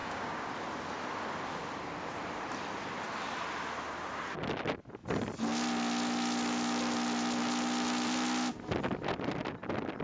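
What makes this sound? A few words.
steam whistle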